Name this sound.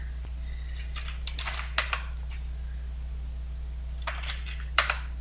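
computer keyboard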